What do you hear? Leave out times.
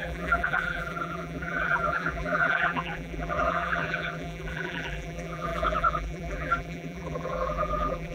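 A chorus of frogs calling in early spring, just out of hibernation.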